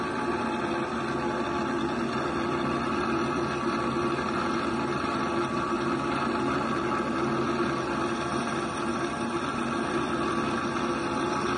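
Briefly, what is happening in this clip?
Grinding wheel grinding the hard-faced flight of an oil expeller worm under coolant spray: a steady grinding hiss with several held tones from the running machine.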